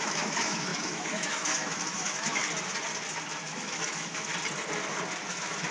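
Single-shaft shredder running and chopping cable and hard plastics: a dense, steady crackling clatter of many small irregular snaps.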